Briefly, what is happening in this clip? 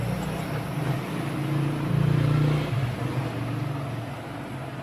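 Compressor used as a vacuum pump running with a steady low hum and a rush of air as the gauge valve is opened and it starts pulling a vacuum on the refrigerator's suction line.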